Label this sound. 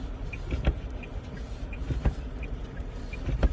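windshield wiper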